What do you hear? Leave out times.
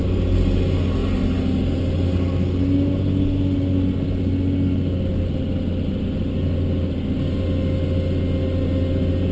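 Cat 324D long-reach excavator's diesel engine running steadily under load, heard from inside the cab.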